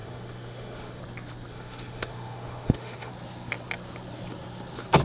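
Boat engine running at idle with a steady low hum, under scattered clicks and knocks; the loudest is a sharp knock a little after four and a half seconds in.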